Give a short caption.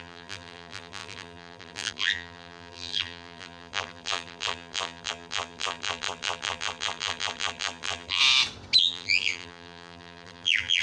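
Javan myna calling in a varied sequence: sweeping whistled notes.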